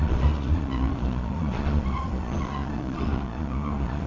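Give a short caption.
Matsuura Railway MR-600 diesel railcar running along the line, heard from inside the car: a steady low rumble of the engine and the wheels on the rails.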